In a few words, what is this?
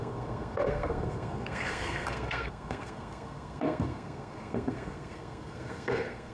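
cordless drill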